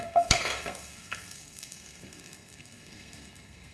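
A few knocks of the hot frying pan and spoon in the first half-second as the cooked Brussels sprouts are served into a bowl, followed by the soft sizzle of the hot pan and food that fades away.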